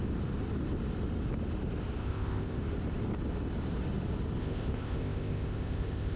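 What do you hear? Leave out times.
Motorcycle engine running steadily at cruising speed, mixed with heavy wind noise on the microphone.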